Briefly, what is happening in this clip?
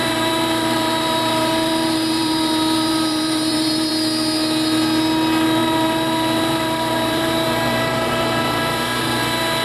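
Table-mounted router running at a steady high whine as the box corner is fed past the bit in a tenon jig to cut a key slot.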